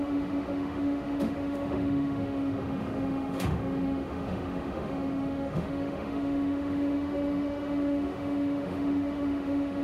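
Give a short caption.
Interior of a tram: a steady electrical hum of unchanging pitch over the car's running noise.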